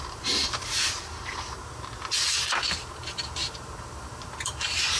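Glossy magazine pages rustling as hands handle and smooth them: a few short paper rustles, with a sharper tap about two and a half seconds in.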